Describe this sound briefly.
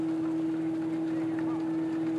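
Vintage wooden threshing machine running at a steady speed, its belt-driven drum giving an even, unchanging hum.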